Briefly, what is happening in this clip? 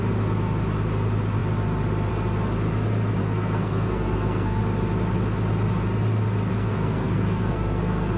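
Tractor engine running steadily under load, heard from inside the cab, driving a feeder wagon as it unloads feed: a loud, even drone with a strong low hum.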